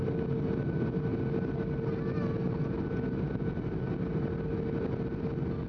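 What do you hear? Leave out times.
Steady cabin noise of a Boeing 737 in flight on its descent to land, engines and rushing airflow heard from inside.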